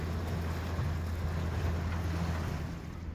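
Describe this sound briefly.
Boat engine running steadily underway with a low hum, over wind buffeting the microphone and water noise.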